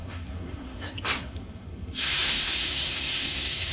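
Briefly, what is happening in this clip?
A few light clicks and knocks.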